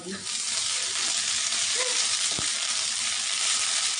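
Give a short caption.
Sliced onions sizzling in hot oil in a metal wok, stirred with a spatula that taps the pan now and then.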